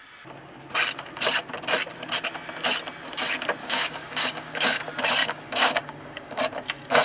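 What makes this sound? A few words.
ratchet wrench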